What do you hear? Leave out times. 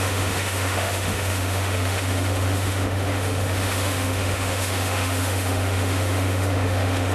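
Prinoth AHWI Raptor 800 tracked forestry mulcher, 640 hp, running steadily under load as its rotor grinds logs and brush, a constant heavy drone with scattered cracks of wood being chewed up.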